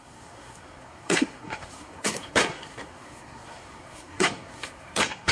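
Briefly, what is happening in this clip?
A large chopping knife hacking into a hollowed pumpkin: about a dozen sharp chops in uneven groups, blade striking through the pumpkin's rind and flesh.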